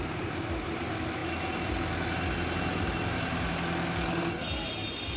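Mahindra tractor's diesel engine idling steadily.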